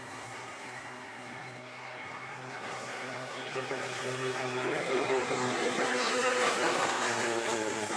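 Two Silence Twister light aerobatic planes' propeller engines droning in close formation, growing louder as they approach. In the second half their pitch drops as they pass by.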